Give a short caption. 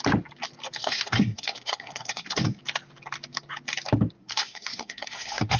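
Stiff trading cards being flicked through and sorted by hand, with stacks knocked and set down on a wooden table.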